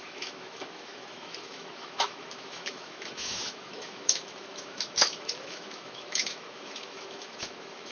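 Scattered light clicks, taps and rustles of plastic wiring connectors, coil packs and plug leads being unclipped and pulled off an engine, with a short hissy scrape about halfway through. A faint steady workshop hum runs underneath.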